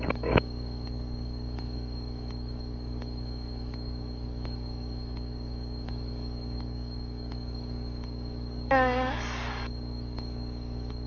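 Steady engine hum of a single-engine light aircraft in cruise, heard through the headset/intercom audio feed. A few sharp clicks come just after the start, and a brief voice-like sound about eight and a half seconds in.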